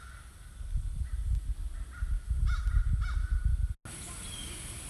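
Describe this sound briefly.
Outdoor ambience with repeated short bird calls scattered through the first two-thirds, over a low rumble on the microphone that grows loudest just before a sudden cut. After the cut, a steady high drone runs under a few quick chirping calls.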